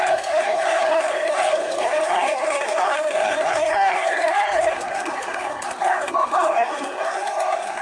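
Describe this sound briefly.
Audience applauding and cheering, with many shouts and whoops over steady clapping.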